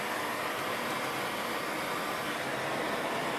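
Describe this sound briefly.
A few clicks and knocks of tools being handled.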